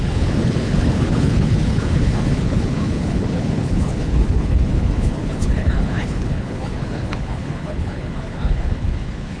Itacoataira, RJ. - Domingo de praia